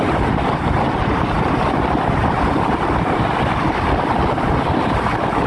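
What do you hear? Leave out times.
Steady noise of a moving vehicle, with wind buffeting the microphone.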